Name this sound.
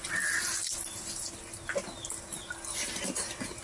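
crow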